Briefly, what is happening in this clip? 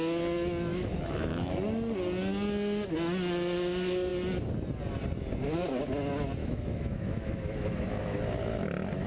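Yamaha YZ125 two-stroke motocross bike under race load, its engine revving up and dropping back again and again through the gears and corners.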